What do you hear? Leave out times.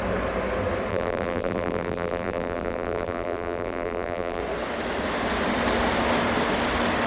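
060-DA (LDE2100) diesel-electric locomotive with its Sulzer engine running as it approaches hauling a freight train: a steady drone over outdoor noise.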